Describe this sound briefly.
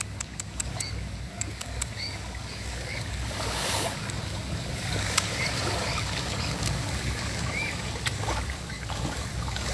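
Small river waves lapping and trickling at a stony shoreline, with scattered small splashes over a steady low rumble.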